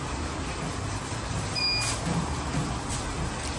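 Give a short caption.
A vehicle engine rumbling low and steadily, with scattered knocks and clatter.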